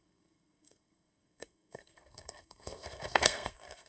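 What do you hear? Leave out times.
Paper instruction sheet rustling and crinkling in the hand as it is moved and turned over.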